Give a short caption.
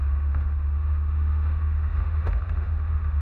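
Racing kart engine running hard, heard from a camera mounted on the kart, under a heavy low rumble.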